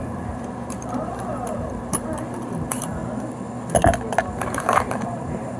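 Plastic pens and markers clicking and clattering against each other as they are handled, in scattered light knocks, the sharpest about three and a half seconds in.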